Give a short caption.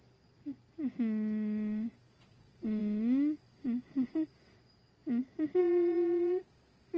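A person humming in short phrases.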